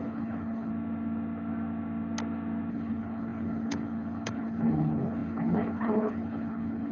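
Steady electrical mains hum with about five sharp computer-mouse clicks, a second or two apart.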